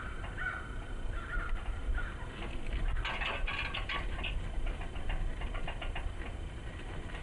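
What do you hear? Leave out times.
Outdoor birds calling, opening with a quick series of short repeated calls.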